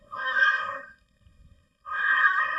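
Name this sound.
cat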